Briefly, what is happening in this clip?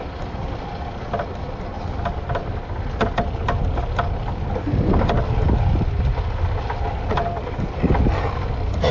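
Bicycle rolling over stone paving.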